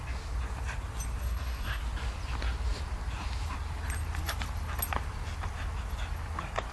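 Dog leaping at and tugging a tyre hung on a rope: a string of irregular knocks and clicks from the tyre and rope, with the dog's whimpers, over a low steady rumble.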